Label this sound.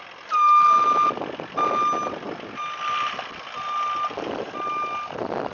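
backup alarm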